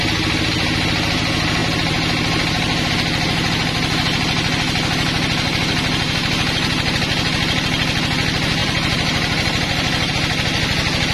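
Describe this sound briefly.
Band sawmill running steadily, its blade cutting lengthwise through a pine log: a loud, even mechanical drone with a hiss from the cut.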